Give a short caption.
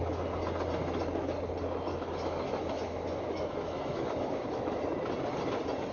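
VIA Rail passenger train of LRC cars and F40PH-2D locomotives rolling past at close range: a loud rumble of wheels on rail over a steady low hum, fading as the train recedes.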